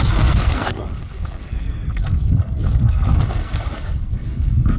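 A hooked barramundi thrashing and splashing at the water's surface for about the first second, then a low wind rumble on the microphone.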